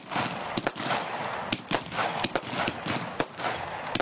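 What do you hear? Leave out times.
Cosmic NG 'Golden Brocade' 49-shot firework cake firing.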